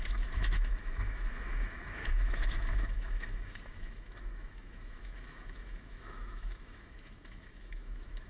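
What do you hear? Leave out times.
Downhill mountain bike riding fast over a dirt and rock singletrack, heard through a helmet-mounted camera: steady tyre noise and low wind buffeting on the microphone.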